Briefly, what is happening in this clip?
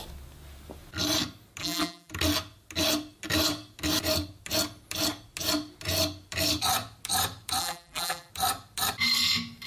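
Abrasive rubbing on a brass lamp part.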